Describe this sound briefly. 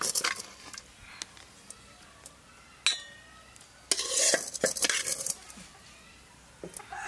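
Metal spatula scraping and knocking against a metal wok as cooked spinach is scraped out into a steel bowl.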